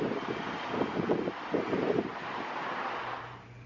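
Wind buffeting the microphone in uneven gusts, dying away near the end.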